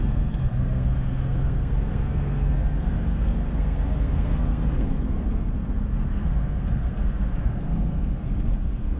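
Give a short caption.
Toyota Land Cruiser engine and road noise heard from inside the cabin while cruising, a steady low drone.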